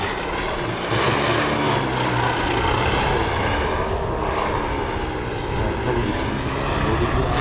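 Large-scale RC Carbon Cub model's 125cc gasoline engine (Hornet HE125) swinging a 29-inch propeller in flight. It runs steadily, its pitch drifting up and down as the plane manoeuvres.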